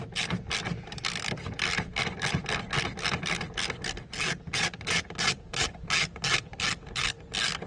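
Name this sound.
ratchet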